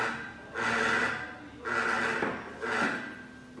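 A vibration alerter resting in a ceramic bowl buzzes and rattles against the bowl in four short bursts about a second apart. This is the pattern it gives when the four coins under the plate on the mat base all show the same colour.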